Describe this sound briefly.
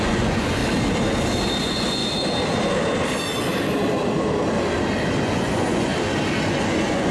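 Double-stack intermodal well cars rolling past at speed: a steady rumble and clatter of steel wheels on rail, with thin high squealing from the wheels.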